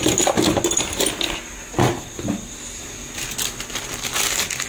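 Crinkling rustle and small clicks of a plastic sheet being handled, with one sharp click about two seconds in.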